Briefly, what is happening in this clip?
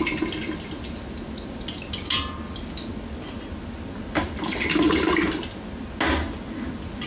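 Siphon racking cane and tubing being pulled out of the mead, with faint dripping and gurgling of liquid draining from the tube and a few small clicks.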